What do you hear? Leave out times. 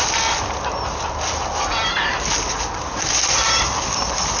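Annual flower plants being pulled up by hand and gathered: rustling of stems and leaves in repeated bursts.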